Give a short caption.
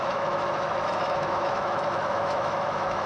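Edgwick metal lathe running steadily under power, a constant mechanical drone with a few held steady tones.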